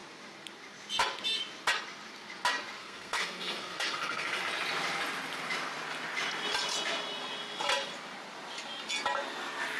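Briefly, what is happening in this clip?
Sharp knocks and clinks, as of metal being struck, a dozen or so at irregular intervals over a steady background noise.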